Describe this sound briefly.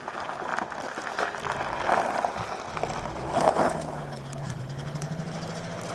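A car engine running steadily, with a low hum that shifts slightly in pitch, and scattered knocks and clatter.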